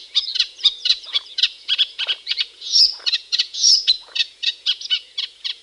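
Eurasian reed warbler singing: a steady, rhythmic run of short chattering notes, several a second, with two louder, higher notes about three and four seconds in.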